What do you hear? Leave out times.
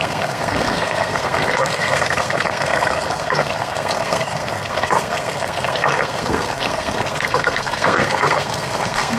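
Curry bubbling in a metal wok over a wood fire.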